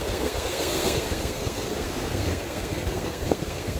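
Wind buffeting the microphone over a steady wash of sea and boat noise, with a brief brighter swell of hiss about a second in.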